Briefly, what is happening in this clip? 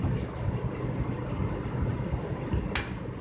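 Steady low background rumble.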